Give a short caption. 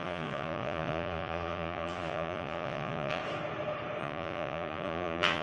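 Snooker shot.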